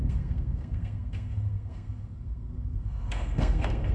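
A door with glass panes being pushed shut, a quick cluster of knocks about three and a half seconds in, over a steady low rumble.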